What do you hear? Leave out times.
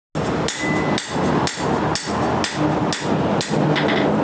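Hand hammer striking a spring-steel sword blade on an anvil.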